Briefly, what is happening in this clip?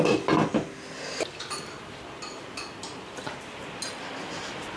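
Metal cutlery clinking and scraping against dishes. Light clicks come first.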